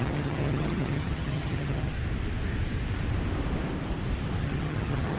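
Steady rumble of wind buffeting the microphone, mixed with the wash of ocean surf.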